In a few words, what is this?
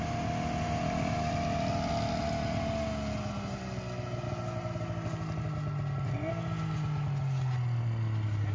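snowmobile engine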